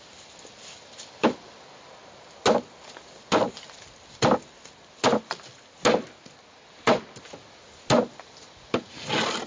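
A big hammer smashing apples laid in a row on a wooden bench: about eight hard blows, roughly one a second, each one also knocking the bench top. A lighter hit and a short, longer rush of noise come near the end.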